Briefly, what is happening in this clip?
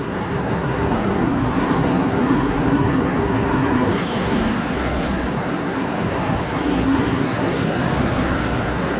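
Busy city street traffic: scooter, motorcycle and car engines running and passing at close range, with road noise.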